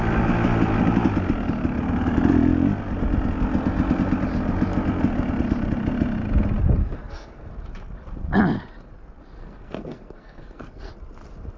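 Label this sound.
dirt bike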